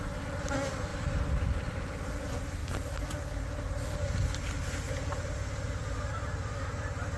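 A swarm of Korean native honeybees (Asian honeybees) buzzing steadily around a box hive as the swarm moves into it, with one sharp click about three seconds in.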